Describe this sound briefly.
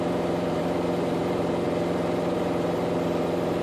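Mooney M20J's four-cylinder Lycoming IO-360 engine and propeller running steadily in flight, heard from inside the cabin: a loud, even drone with several steady tones.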